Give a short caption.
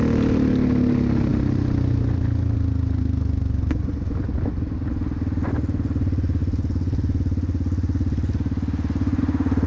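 Yamaha Raptor 700R ATV's single-cylinder four-stroke engine running under way.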